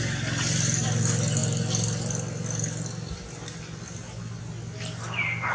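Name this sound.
monkey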